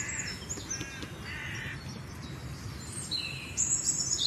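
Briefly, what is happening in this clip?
Several woodland birds singing and calling, with high twittering phrases throughout.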